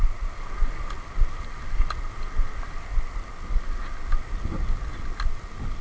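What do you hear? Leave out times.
Muffled, steady low rumble of water heard through a submerged camera.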